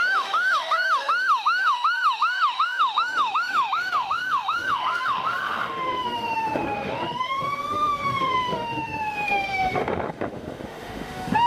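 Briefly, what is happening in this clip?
Sirens of a passing procession of emergency vehicles (fire engine, ambulance and police SUVs), several sounding at once and overlapping.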